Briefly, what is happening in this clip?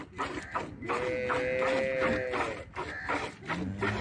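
Cow being hand-milked into a steel bucket.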